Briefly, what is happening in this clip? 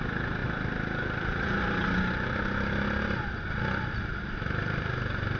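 Go-kart engine running under load through a lap, its pitch rising and falling as the kart accelerates out of corners and backs off into them, with a steady rushing noise on the mounted camera and a few brief sharp knocks.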